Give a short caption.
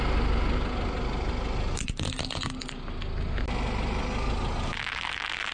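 A car tyre rolling over and crushing a series of objects over an idling car engine.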